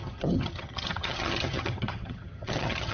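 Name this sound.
plastic bag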